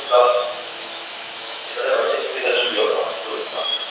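A man's voice speaking: a short phrase about half a second in, then a longer stretch of speech from about two seconds in until near the end.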